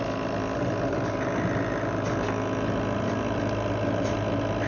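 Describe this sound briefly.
Steady hum of a small computer fan running inside a homemade still-air incubator.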